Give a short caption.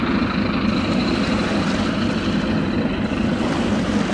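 Large engine running steadily: a low, even drone with a constant hum and no changes in pace.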